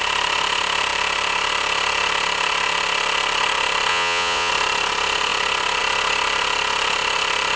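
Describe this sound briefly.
Homemade 10cc rhombic-drive Stirling engine, pressurized to about 15 psi, running steadily at about 2,100 rpm while driving a small generator under load.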